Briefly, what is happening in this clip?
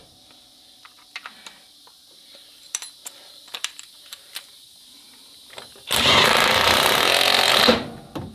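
DeWalt cordless impact driver running long construction screws into a wooden post.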